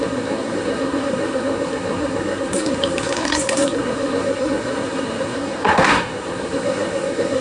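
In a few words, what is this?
blender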